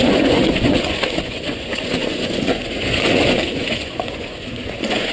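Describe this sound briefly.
A mountain bike ridden fast down a dirt downhill trail: steady rumble and rattle from the tyres and frame over the ground, with scattered knocks over bumps and wind on the microphone.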